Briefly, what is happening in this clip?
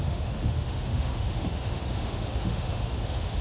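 Car interior while driving in heavy rain.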